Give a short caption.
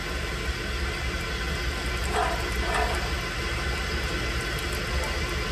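Motor-driven malt mill running steadily: a low hum with a steady mechanical whine over it, and scattered short knocks and rattles.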